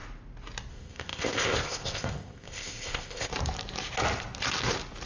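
Clear plastic shrink-wrap being torn and peeled off a cardboard box, crinkling in repeated bursts with a few sharp crackles, starting about a second in after a single click.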